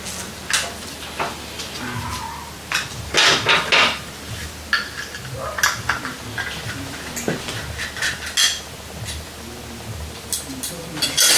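Scattered clicks, taps and light rustling of power-supply cables and connectors being handled in a PC case, with the loudest cluster about three to three and a half seconds in and another sharp one near the end.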